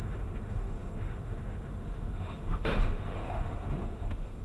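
Steady low road and engine rumble heard from inside a moving car, with one sharp thump about three seconds in.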